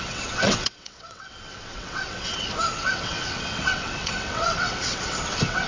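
Birds calling over and over in short, separate calls, with a brief thump about half a second in.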